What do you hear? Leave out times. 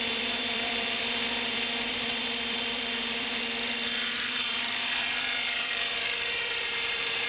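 Thunder Tiger E720 radio-controlled helicopter spooling up.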